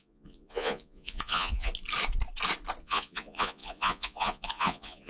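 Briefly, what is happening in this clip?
Close-miked chewing of crunchy fried food: a dense, irregular run of crisp crunches as the batter breaks between the teeth.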